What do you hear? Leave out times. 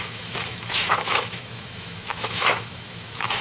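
Paper rustling as pages of a document are leafed through close to a microphone: irregular short rustles.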